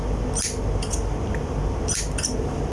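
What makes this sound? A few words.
hand clicks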